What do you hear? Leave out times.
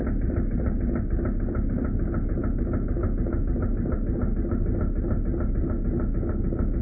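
Wilesco D16 model stationary steam engine running: a steady, rapid mechanical clatter that keeps an even pace throughout.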